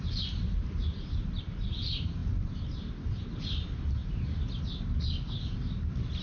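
Birds chirping: a string of short, rough chirps, several a second at times, over a steady low rumble.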